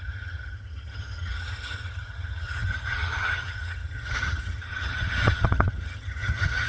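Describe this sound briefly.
Wind noise on the microphone of a head-mounted camera while skiing downhill.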